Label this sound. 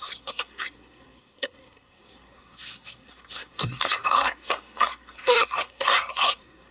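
slime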